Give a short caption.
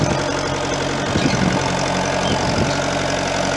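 Fiat tractor's diesel engine running steadily while pulling a tined seeding implement through the soil.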